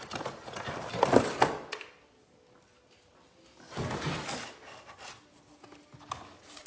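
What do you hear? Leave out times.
Cardboard box and packaging rustling, with knocks and clicks of plastic parts, as a revolving Christmas tree stand is unpacked.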